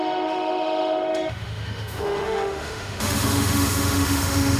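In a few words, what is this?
train horn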